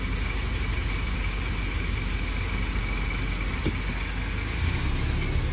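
Car engine idling: a steady low rumble that grows a little louder near the end.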